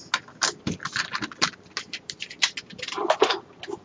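Pennies being handled and slipped into a package: a run of light, irregular clicks and taps, thickest a little after three seconds in.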